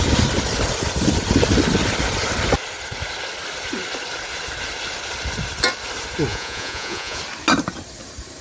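Wooden spatula scraping and turning fish frying in a metal pot over a wood fire, with the oil sizzling; the sound stops abruptly about two and a half seconds in. Near the end a metal pot lid clanks down onto the pot, after a lighter click a couple of seconds before.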